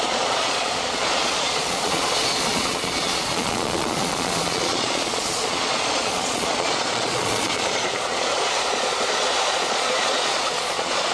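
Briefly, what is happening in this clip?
A container freight train passing at speed behind an electric locomotive.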